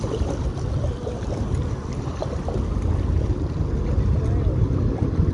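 Boeing 737 airliner's jet engines at takeoff power, a deep rumbling roar growing steadily louder as the jet rolls down the runway and lifts off, mixed with wind on the microphone.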